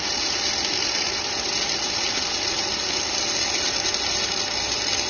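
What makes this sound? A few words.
welding arc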